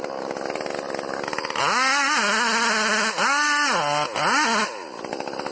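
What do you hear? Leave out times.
Two-stroke chainsaw cutting into a large tree trunk.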